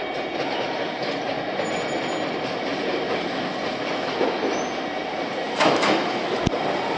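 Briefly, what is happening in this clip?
Electric commuter train running into a station.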